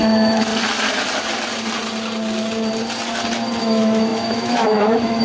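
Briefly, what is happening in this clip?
Bissell Helix bagless upright vacuum running steadily with a high whine, pushed over a rug. Sharp crackles and rattles come as debris is sucked up into the bin.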